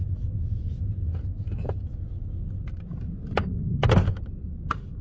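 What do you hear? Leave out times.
Car cabin sound while driving slowly: a steady low rumble from the engine and tyres, broken by scattered clicks and knocks.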